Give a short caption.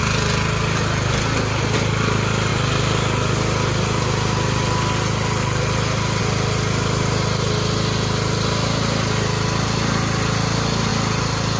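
Lawn tractor engine running steadily as the rear wheels spin in mud, testing a homemade limited-slip differential.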